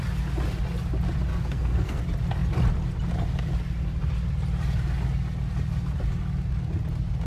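Jeep Wrangler JK engine running at low trail speed, heard from inside the cabin as a steady low rumble, with scattered small knocks and rattles from the rough dirt trail.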